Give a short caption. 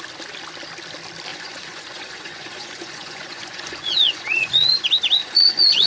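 Oriental magpie-robin (kacer) singing.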